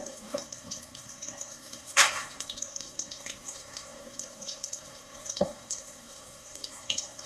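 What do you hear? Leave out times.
Battered onion bajji deep-frying in hot oil in an aluminium kadai: the oil crackles and spits continuously, with a few sharper cracks.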